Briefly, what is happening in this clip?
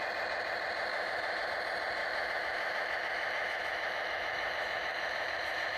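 Remote-controlled Steyr model tractor running while it drags a metal roller over sand, a steady whining engine-like drive sound.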